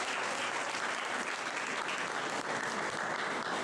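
Audience applauding, the clapping beginning to die down near the end.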